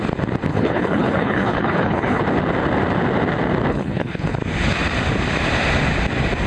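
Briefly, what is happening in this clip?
Waves breaking on a sandy beach with wind buffeting the microphone.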